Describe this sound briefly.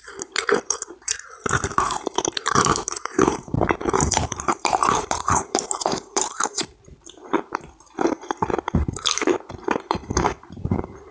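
Close-miked chewing and biting of pressed clay 'halva' coated in kaolin cream: soft, wet crunching and mouth sounds, irregular and continuous.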